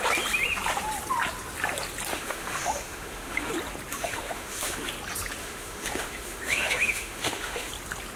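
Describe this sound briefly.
Shallow stream trickling over rocks, with scattered small plinks and bubbling chirps.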